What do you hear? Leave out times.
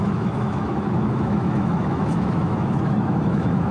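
Cabin noise of a Tesla-powered 1970s muscle car driving fast on a race track: steady tyre and road rumble with wind.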